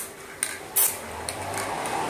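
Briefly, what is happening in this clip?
Aerosol spray-paint can sprayed in a series of short hissing bursts.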